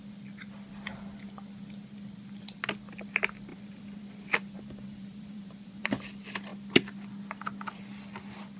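Cardboard product box being handled and opened: scattered clicks, taps and crinkles of the packaging, the sharpest about seven seconds in, over a steady low hum.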